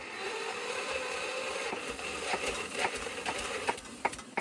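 Single-cylinder, hopper-cooled Cunewalde stationary diesel engine running. It is dense and fast for about four seconds, then slows so that its firing strokes come through as separate knocks, two to three a second. The engine is being brought down to a very slow idle after the idle setting in its injection pump was changed with an extra washer.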